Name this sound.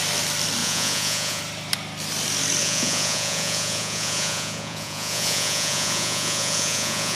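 cicada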